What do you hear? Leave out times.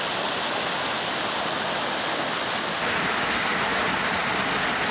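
Forest stream rushing over rocks and pouring in a small waterfall over a fallen log: a steady, full rush of water.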